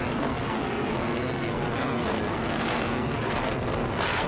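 Loud, steady jet engine roar from Blue Angels Boeing F/A-18 Hornets in flight, close to the limit of the recording. A brief surge of hiss comes near the end.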